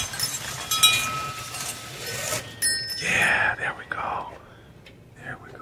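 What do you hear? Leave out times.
Horizontal window blinds being pulled up by their cord.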